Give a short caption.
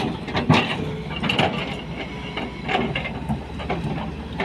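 SANY SY220 hydraulic excavator with its diesel engine running under load while the steel bucket digs and scrapes through broken stone, giving many irregular knocks and clatters of steel on rock.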